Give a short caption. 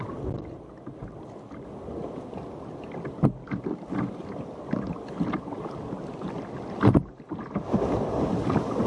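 Water lapping and slapping against a sea kayak's hull under way, with frequent short, sharp splashes.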